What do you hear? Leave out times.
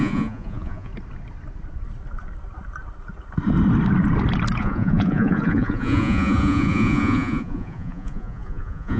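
Scuba diver breathing through a regulator underwater.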